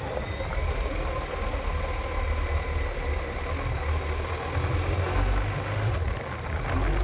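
Motorcycle engine running as the bike rides along a dirt track, with rumble and wind noise over it; it gets a little louder after a second or two.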